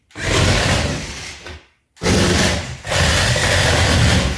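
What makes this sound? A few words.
RC toy car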